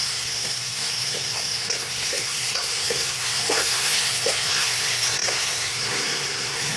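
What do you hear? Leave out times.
Onion, tomato and freshly added ginger-garlic paste sizzling in hot oil in an aluminium kadai, stirred and scraped with a steel ladle that clinks sharply against the pan a few times.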